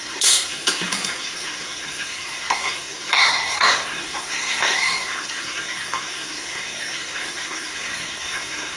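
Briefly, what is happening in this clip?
Kitchen utensils and dishes clattering against metal in a few sharp knocks.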